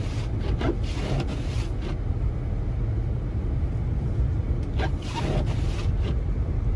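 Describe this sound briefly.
Steady low rumble of tyre and road noise inside a car's cabin while driving on a snow-covered road.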